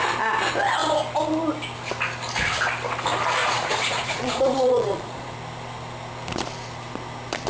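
Water splashing in a bathtub mixed with voices that form no clear words. A few sharp clicks follow near the end.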